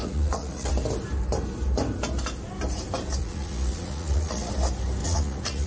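Steel ladle scraping and clanking against a wok as chopped vegetables are stir-fried, with a frying sizzle. Under it runs a low rumble that swells and fades about twice a second.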